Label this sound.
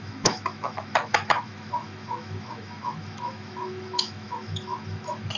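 steel dishes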